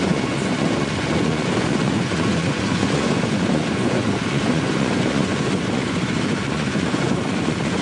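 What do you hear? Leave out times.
Steady, even rumble of moving vehicles: a Southern Pacific diesel locomotive under way, heard from a road vehicle pacing it, with road and wind noise mixed in.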